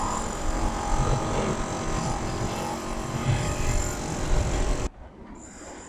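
Outdoor street ambience: a steady noisy background of town sound that cuts off abruptly about four and a half seconds in, leaving a much quieter background.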